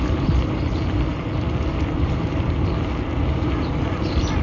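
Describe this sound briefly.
Steady low rumble of a bicycle rolling along an asphalt path, with wind on the microphone and a faint steady hum; a few faint bird chirps.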